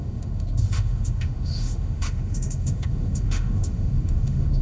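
Steady low in-cabin rumble of a Chevrolet Onix driving slowly through city traffic, with scattered light clicks and ticks.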